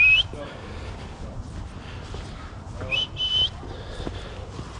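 A person whistling twice: a short rising whistle right at the start, then a two-part whistle about three seconds in.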